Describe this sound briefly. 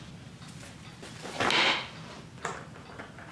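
Paper sheets rustling and sliding into a hard black portfolio case, with scattered knocks and a few sharp clicks from the case being handled and closed.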